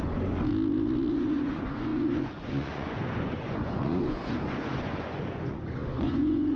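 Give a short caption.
Single-cylinder four-stroke engine of a Honda CRF450R motocross bike, ridden hard around a dirt track.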